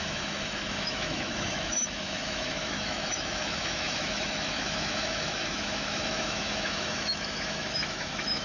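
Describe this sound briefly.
Diesel engines of a Cat crawler bulldozer and a road roller running steadily at work, with a few sharp knocks.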